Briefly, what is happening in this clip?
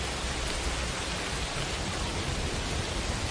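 Steady pouring rain, an even hiss that holds at the same level throughout.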